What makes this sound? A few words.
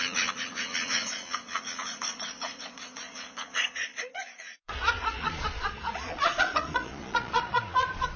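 laughter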